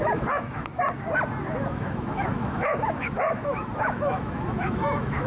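Dogs barking and yipping, short calls following one another every half second or so.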